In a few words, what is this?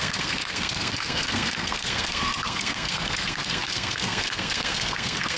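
crowd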